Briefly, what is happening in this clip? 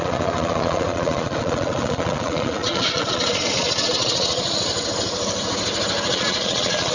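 Homemade circular sawbench running steadily on its drive engine while the large blade rips a wooden plank lengthwise. Two long cuts add a loud, high hissing cutting noise.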